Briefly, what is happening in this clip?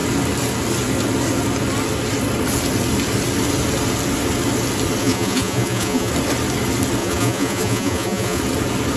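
Thin steak slices sizzling steadily in a hot stainless steel pan, with a few light clicks of metal tongs turning the meat.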